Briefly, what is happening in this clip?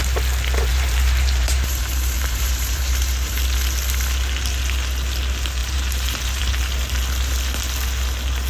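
Pieces of meat and onion sizzling steadily as they fry in a cast-iron kazan.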